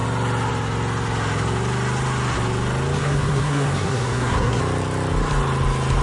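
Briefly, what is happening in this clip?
LS-swapped V8 in an old Ford F-100 pickup revving hard through a burnout, its note holding high and dipping a couple of times.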